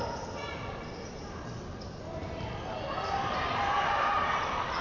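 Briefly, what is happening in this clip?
Basketball being dribbled on a hardwood gym court during live play, with players and spectators calling out, all echoing in the large hall.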